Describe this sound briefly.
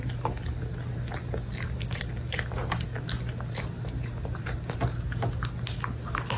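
Puppy chewing and crunching a small treat.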